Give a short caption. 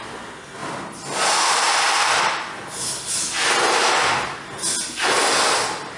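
A person inflating a latex balloon by mouth.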